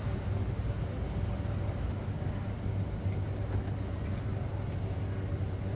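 A steady low mechanical hum, the drone of a motor running, over a constant background of busy market noise.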